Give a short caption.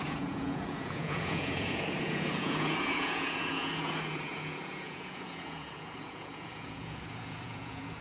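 Emergency vehicle siren: three falling sweeps in a row, each jumping up and sliding down.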